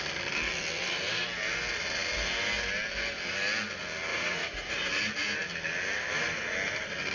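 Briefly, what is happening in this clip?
Snowmobile engine running hard at race speed, its pitch wavering up and down with the throttle over a steady, loud hiss.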